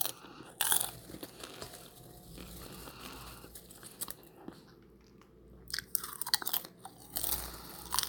Sound effects > Human sounds and actions
Popcorn Eating
My own recording of a girl (me) taking popcorns from a bowl and eating them. Recorded whith the microphone of a Samsung Galaxy S23 Ultra smartphone.
eating, food, snack, chips, crunch, chew, eat, bite, munch, corn, popocorn